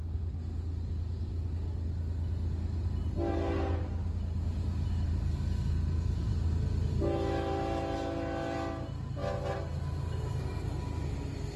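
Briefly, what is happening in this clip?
A Florida East Coast diesel freight locomotive blows its air horn in the grade-crossing pattern: long, long, short, long, the last with a brief extra toot. Under the horn, the low rumble of the engines and wheels grows steadily louder as the train nears and reaches the crossing.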